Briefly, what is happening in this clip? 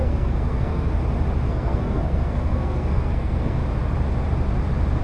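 Boat engine running at a steady speed: an even, low drone with a rush of noise over it.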